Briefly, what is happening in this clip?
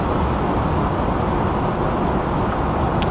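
Steady rush of a small mountain creek's water running through its pools, an even noise heaviest in the low and middle range.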